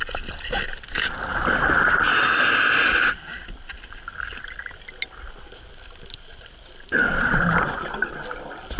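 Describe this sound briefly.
Scuba diver breathing through a regulator underwater.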